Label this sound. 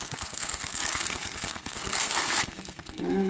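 packaging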